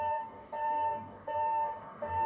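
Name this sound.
train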